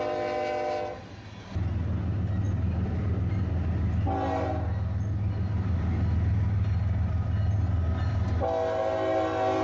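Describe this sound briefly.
Norfolk Southern diesel freight train passing with a loud low rumble of engines and rolling cars while a multi-chime locomotive air horn sounds.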